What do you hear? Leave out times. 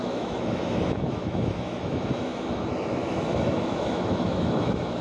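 JCB backhoe loader's diesel engine running steadily under load while it clears avalanche snow with its bucket.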